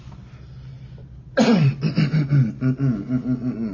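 A man's voice: after a quiet start, a sudden loud vocal sound about one and a half seconds in, falling in pitch, then a quick run of short rhythmic voiced sounds.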